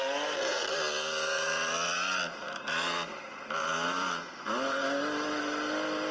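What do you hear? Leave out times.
Mud-racing truck's engine revving hard as it powers through a mud pit, its pitch rising and falling with the throttle.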